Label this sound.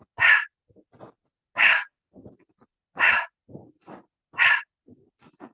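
breathing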